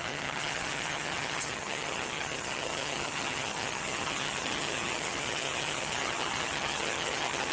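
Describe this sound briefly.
Waterfall and rocky mountain stream rushing, a steady noise of falling and tumbling water.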